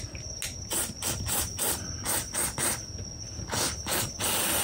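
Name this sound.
spray can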